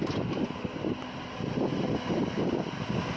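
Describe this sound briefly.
Yanmar ViO20-3 mini excavator's diesel engine running steadily while the machine travels on its tracks and works its boom.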